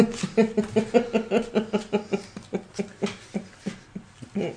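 A woman's giggling laugh, a long run of quick 'ha-ha' pulses about five a second, easing off near four seconds in and picking up again just before the end.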